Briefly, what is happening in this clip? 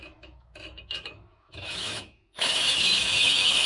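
Parkside Performance PDSSAP 20-Li B2 cordless brushless impact driver run in several short trigger bursts.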